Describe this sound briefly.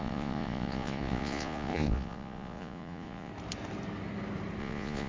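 Doors of a 2019 Toyota Corolla being shut.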